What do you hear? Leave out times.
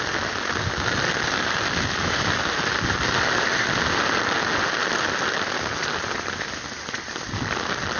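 Steady rain falling on a street, pattering on the wet pavement and parked cars, heard as a continuous hiss.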